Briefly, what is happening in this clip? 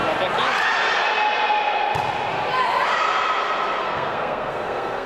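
Volleyball strikes and thuds ringing out in a reverberant gymnasium, a few separate hits over the rally, under a steady din of overlapping players' shouts and spectators' voices.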